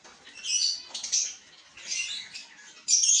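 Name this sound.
lovebird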